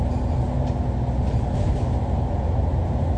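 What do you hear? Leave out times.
Steady low rumble of a vehicle driving at speed through a road tunnel, heard from inside the cabin: engine and tyre noise, even throughout.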